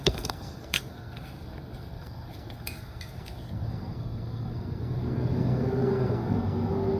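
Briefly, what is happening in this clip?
Scattered clicks and clinks from handling diesel fuel filter canisters, their plastic sensor end and a locking vise grip on a concrete floor.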